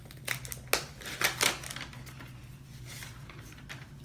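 Gift wrapping paper being torn and crumpled off a small box by hand: a few sharp rips and crinkles in the first half, then softer rustling, over a steady low hum.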